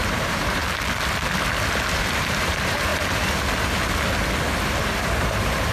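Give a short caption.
Fountain water jets spraying and falling back into the pool: a steady, rain-like hiss.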